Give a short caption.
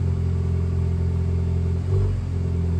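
Volkswagen Golf 8 GTI's EA888 2.0-litre turbocharged four-cylinder idling steadily at the tailpipe after a cold start, its exhaust flaps closed.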